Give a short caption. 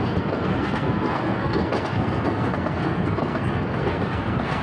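Passenger train running along the track, heard from on board: a steady noise of wheels on rails with occasional faint clicks over the rail joints.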